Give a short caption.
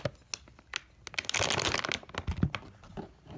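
Loud crinkling and rustling close to the microphone.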